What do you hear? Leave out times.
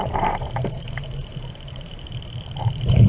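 Scuba diver's breathing through a regulator, heard underwater.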